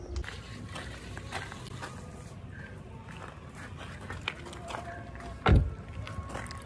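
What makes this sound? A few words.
thump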